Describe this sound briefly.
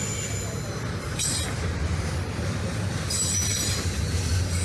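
Double-stack intermodal freight train rolling past, with a steady low rumble from its container well cars.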